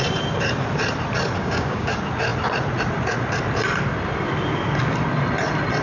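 Tailor's scissors snipping through folded fabric along a marked line, a steady run of crisp cuts at about three snips a second.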